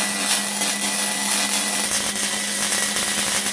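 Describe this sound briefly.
Wire-feed welder arc crackling steadily as steel bumper tubes are welded in.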